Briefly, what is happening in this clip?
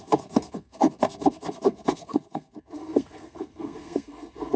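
A knife blade scraping and shaving dry wood into tinder, in bouts of quick repeated strokes with pauses between them. A few sharp wooden clicks come later, as the shavings and sticks are handled.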